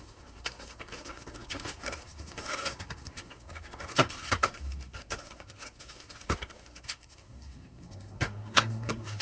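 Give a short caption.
Wooden stick scraping paint-stripper gel and lifted paint off metal toy-truck parts in an aluminium foil pan: irregular scratching with sharp clicks and taps against the metal.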